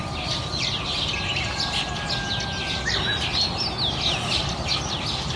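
Many small birds chirping together, a dense run of quick falling notes, over a low steady outdoor background hum.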